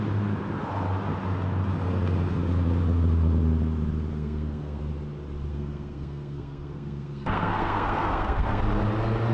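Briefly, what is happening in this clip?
Engine of an old classic car driving past on a city street.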